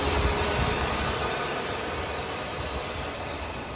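Wind rumbling and hissing on a phone's microphone, easing off gradually as the phone comes in from the open balcony.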